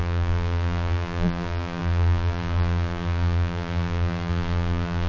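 4x4 vehicle's engine running with a steady low drone under a constant hiss of wind and road noise on the microphone.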